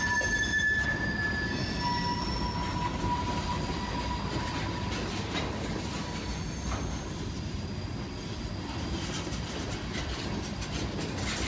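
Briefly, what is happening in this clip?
Freight cars of a CN manifest train rolling past on curving track. Steady low rumble of wheels on rail, with thin high wheel squeals that come and go, mostly in the first two-thirds.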